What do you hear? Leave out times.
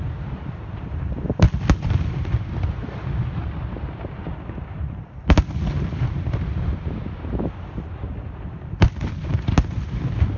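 Aerial firework shells bursting in a professional display.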